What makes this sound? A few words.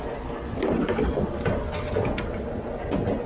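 broom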